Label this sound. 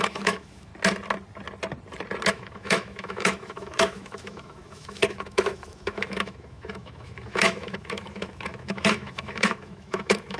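marmoset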